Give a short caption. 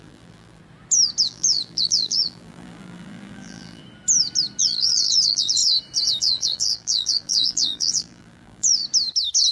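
Caged white-eye singing.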